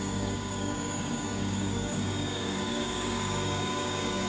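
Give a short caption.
Radio-controlled scale Sikorsky MH-60S Seahawk model helicopter hovering, its drive giving a steady high-pitched whine over a lower hum.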